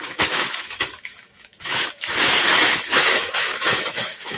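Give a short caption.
Plastic bag rustling and crinkling as it is handled and packed.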